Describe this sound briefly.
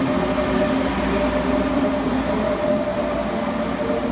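High-speed electric trains in motion: a steady rumble with several held motor tones.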